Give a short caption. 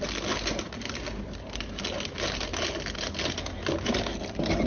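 Plastic packaging crinkling and rustling as it is handled, with scattered light clicks and knocks.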